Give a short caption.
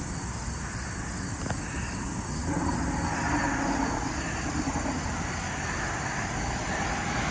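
Crickets chirping in a steady evening chorus.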